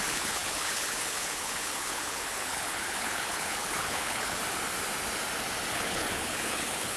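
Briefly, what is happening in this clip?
Ocean surf breaking on a reef and washing over a lava-rock shelf, a steady rush.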